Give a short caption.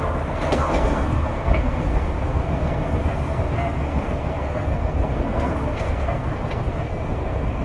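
Inside a Tobu 8000-series electric train's motor car: a steady rumble of traction motors and wheels on the rails.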